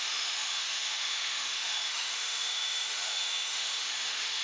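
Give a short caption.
Electric sheep-shearing clippers running steadily with a high whine as they cut through the fleece.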